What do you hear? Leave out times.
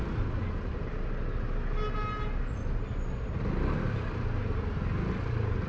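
Motorcycle riding slowly through city traffic, with a steady rush of wind and road noise over the microphone.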